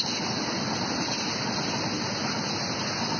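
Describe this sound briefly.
Loaded BCN covered freight wagons of an Indian Railways freight train rolling past close by at speed: a steady, unbroken noise of wheels on rails.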